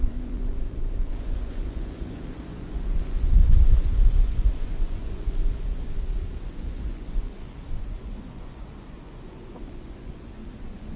Persistant wind, different birds, one of them singing in exact intervals. The sound of a motorbike not far away, slowly getting on the way and disappearing in the distance.
Pesnica, Slovenia